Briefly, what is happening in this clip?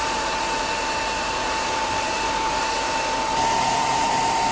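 Handheld hair dryer running steadily, blowing air, with a constant whine over the rush of air; it shifts slightly in tone as it is moved and gets a little louder later on.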